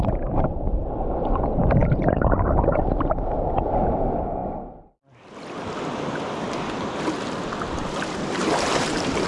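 Muffled water noise heard through a submerged camera, dull and low with small clicks and bubbling. It stops about five seconds in and gives way to the steady rush of a shallow river running over stones.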